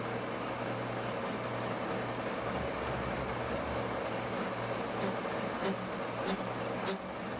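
Metal lathe running with a large cylindrical steel workpiece spinning in its chuck: a steady mechanical hum and hiss. About five and a half seconds in, a light tick starts repeating roughly every two-thirds of a second.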